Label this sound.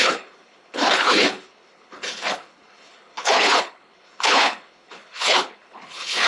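plastering tool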